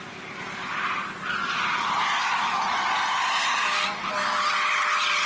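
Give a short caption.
A car drifting at speed, its engine running and its tyres squealing loudly in long wavering screeches that rise and fall.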